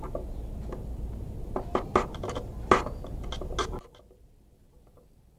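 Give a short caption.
Sharp clicks and knocks from a blender's drive coupling being tapped tight onto its motor shaft, with a screwdriver jammed through the coupling.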